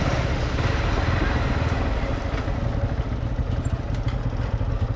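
Motorcycle running steadily on the road, a continuous low rumble.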